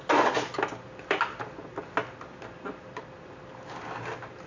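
A hard collector's card box being handled on a glass table: a scraping knock just after the start, then light clicks and taps about once a second. Near the end, faint snipping as scissors cut the box's seal.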